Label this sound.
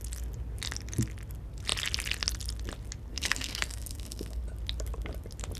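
chewing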